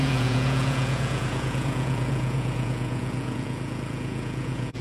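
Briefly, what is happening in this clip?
Toro TimeCutter zero-turn mower with a freshly swapped-in Kohler 19 hp, 597 cc engine, running at a steady speed while it is driven. It grows quieter and louder again as the mower moves off across the lawn and comes back. The engine runs really good after the swap.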